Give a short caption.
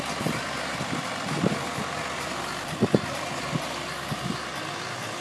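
Tractor engine running steadily while a front loader handles large square straw bales, with scattered knocks and thumps through the first part. Later the running sound turns steadier and a little louder.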